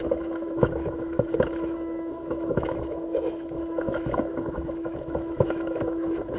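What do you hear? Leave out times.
Steady machine hum with a clear, constant mid-pitched tone, picked up through a spacewalker's suit-mounted camera, under irregular light clicks and knocks as the gloved hand handles tethered gear.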